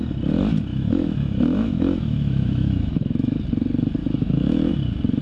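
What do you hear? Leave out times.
KTM 250 XC-F single-cylinder four-stroke dirt bike engine running hard, its pitch rising and falling with the throttle, with frequent clattering knocks from the bike.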